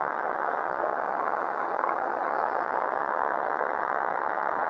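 Shallow stream running over a pebbly bed, a steady rushing of water.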